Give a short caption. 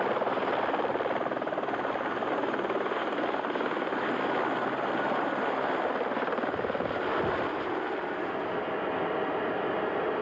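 Aérospatiale Squirrel helicopter running at lift-off power: a fast, steady blade chop with the turbine running underneath as it rises off the ground.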